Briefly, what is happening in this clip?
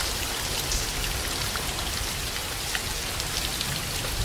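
Steady rain: an even hiss with a few faint drop ticks.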